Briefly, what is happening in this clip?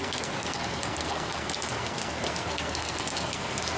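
Steady rain falling on plant leaves: a continuous hiss of rainfall with frequent sharp, separate drop ticks scattered through it.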